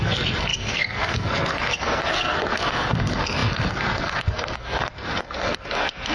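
Table tennis rally: the ball clicking off bats and table about twice a second, with a few short squeaks of shoes on the court floor. From about four seconds in, quicker, irregular ball clicks follow as the point ends, over the steady murmur of a large hall.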